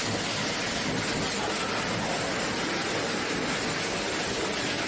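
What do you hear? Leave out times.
A small wet dog gives a few short whimpers. After a sudden cut, a pet grooming blower dryer runs steadily as a loud, even rush of air.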